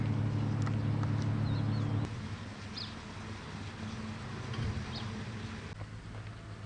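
An engine running at a steady idle with a low hum, dropping to a fainter hum about two and a half seconds in. Small birds chirp briefly over it.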